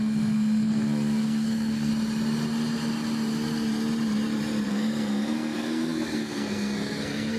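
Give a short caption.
Diesel pulling tractor's engine pulsing in a rhythmic lope.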